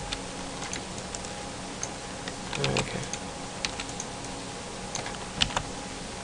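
Computer keyboard keystrokes and mouse clicks, scattered and irregular, over a faint steady hum.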